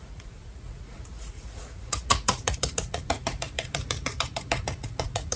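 A cushion foundation puff patted quickly against the face: a fast, even run of soft taps, several a second, starting a little after one and a half seconds in.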